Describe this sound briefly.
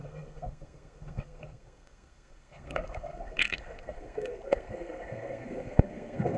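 Underwater sound of water gurgling and churning around a submerged camera.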